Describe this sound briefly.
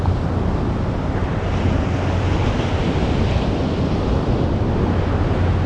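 Ocean surf breaking and washing up on a sandy beach, swelling with each wave set.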